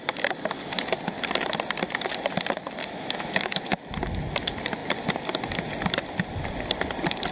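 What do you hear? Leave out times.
Rain pattering close by over the steady rush of a rain-fed lahar, muddy volcanic floodwater pouring down its channel.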